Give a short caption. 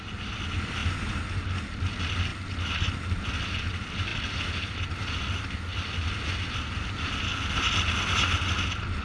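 Motorcycle riding at road speed.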